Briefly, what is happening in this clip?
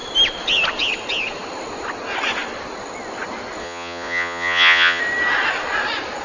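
Several wild birds singing and calling at intervals, mostly short whistles and gliding notes, over a steady background hiss.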